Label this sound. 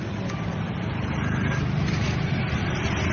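vehicle engine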